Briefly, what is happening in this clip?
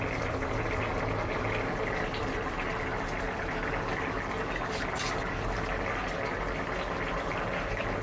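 Potato and paneer curry gravy bubbling steadily at a boil in a metal kadai. It is the final simmer, with the garam masala just sprinkled in.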